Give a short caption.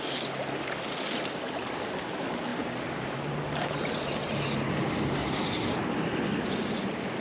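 South Platte River current running steadily.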